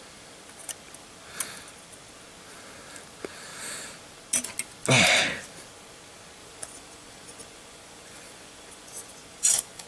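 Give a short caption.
Hobby nippers snipping plastic model-kit parts off the runner.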